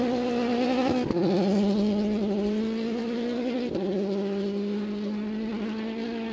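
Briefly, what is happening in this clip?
A 2017 World Rally Car's 1.6-litre turbocharged four-cylinder engine at full throttle on a gravel stage.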